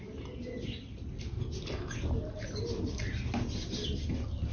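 Fingers mixing rice and fish by hand on a plate: soft squishing with a few faint clicks.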